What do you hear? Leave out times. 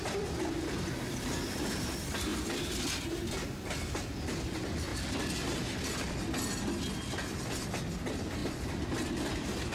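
HO scale model freight cars rolling steadily over a model railroad trestle bridge: a continuous rumble of small metal wheels on the track, with frequent light clicks from the rail joints.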